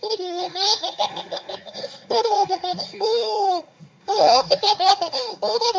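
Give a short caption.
Baby laughing in quick, rhythmic pulses.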